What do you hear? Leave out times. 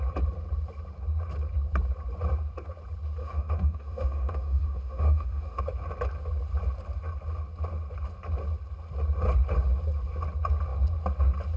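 Water rushing and splashing along the hulls of a Futura trimaran under sail, heard close to the water over a steady low rumble.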